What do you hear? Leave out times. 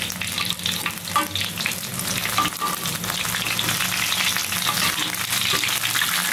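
Battered stuffed tofu deep-frying in hot oil in a wok: a steady crackling sizzle, with occasional clicks as a spatula turns the pieces.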